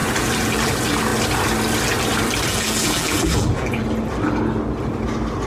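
Kitchen faucet running water into a sink, shut off about three and a half seconds in with a single knock.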